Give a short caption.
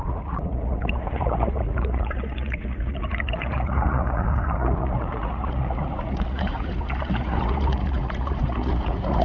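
Ocean water sloshing and churning, muffled, with a steady low rumble and many small scattered clicks.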